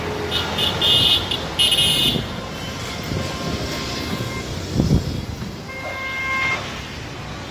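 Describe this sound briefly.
Street traffic noise with vehicle horns honking.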